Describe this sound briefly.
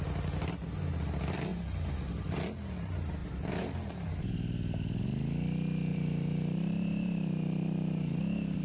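Aprilia RS 660 parallel-twin engine through aftermarket exhausts, loud throughout.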